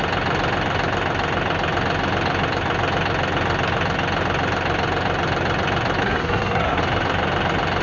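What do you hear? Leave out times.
John Deere utility tractor's diesel engine idling steadily.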